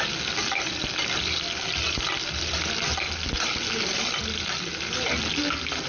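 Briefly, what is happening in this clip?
Shallots sizzling in hot oil with mustard seeds and cumin in a pressure cooker pan, a continuous frying hiss. A perforated steel spoon stirring them scrapes and clicks against the pan throughout.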